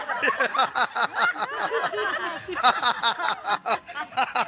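A man making a rapid string of warbling, chirping vocal sounds with his mouth, several quick rising-and-falling calls a second, with a sharp click about three seconds in.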